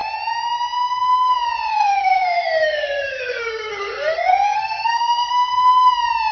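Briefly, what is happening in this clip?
Police car siren in a slow wail.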